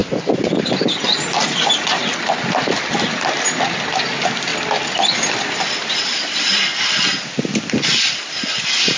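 Horse's hooves clip-clopping on a lane as a horse-drawn carriage goes by, a quick run of sharp knocks.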